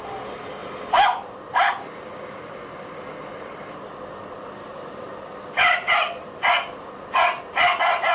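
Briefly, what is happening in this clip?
Battery-powered toy terrier playing recorded dog barks and yaps through its small speaker: four runs of several quick, short barks, over a steady faint hum.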